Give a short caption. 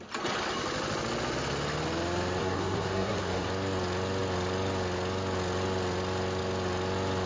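Briggs & Stratton engine on a Toro Recycler lawn mower being started.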